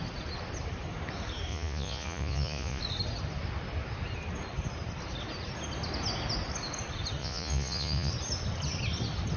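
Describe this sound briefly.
Several small songbirds chirping and twittering in short, overlapping phrases, over a steady low rumble.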